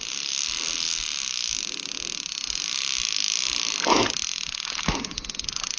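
Fly reel's drag buzzing as a hooked carp runs, pulling backing off the spool; the clicks slow near the end and stop suddenly. Two soft bumps about four and five seconds in.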